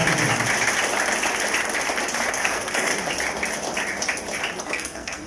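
Audience applauding, a dense run of clapping that slowly fades toward the end.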